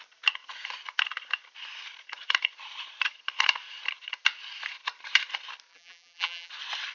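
Field telephone handset's mouthpiece and carbon microphone capsule being fitted back together by hand: a quick string of sharp clicks and scraping of hard parts, dying down about seven seconds in, with a few more clicks near the end.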